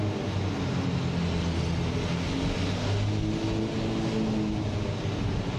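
Car engine running at low revs as an open-top convertible drives slowly, its note shifting a little, with a steady rush of air and road noise.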